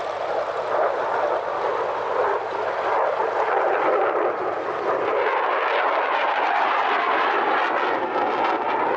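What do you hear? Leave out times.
Propeller warbird engines.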